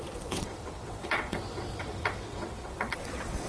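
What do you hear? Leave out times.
Irregular metallic clicks and light knocks as a brake caliper and its pads are fitted back over the disc rotor by hand.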